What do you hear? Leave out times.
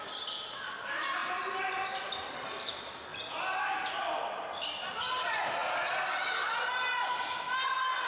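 Live basketball play in a gym: a basketball bouncing on the hardwood court in repeated knocks, with players' and spectators' voices echoing in the hall.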